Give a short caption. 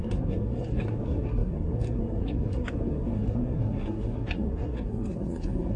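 A person chewing and biting a bone-in chicken wing close to the microphone, with many small irregular wet clicks and smacks.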